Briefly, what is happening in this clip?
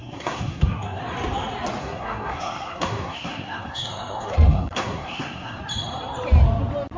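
Badminton doubles rally in a large hall: repeated sharp cracks of rackets striking the shuttlecock, irregularly spaced, with players' voices in the background.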